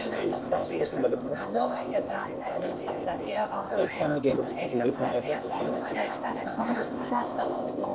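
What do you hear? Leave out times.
Chatter: several voices talking over one another, away from the microphone.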